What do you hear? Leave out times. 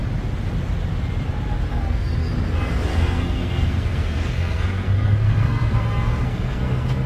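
Street traffic noise: a steady low rumble of vehicles.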